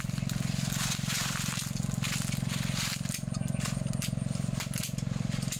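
Hand pruning shears cutting through small jackfruit shoots and branches: a run of sharp snips and crunching cracks. A steady low hum runs underneath.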